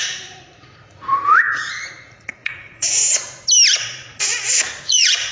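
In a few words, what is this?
parrot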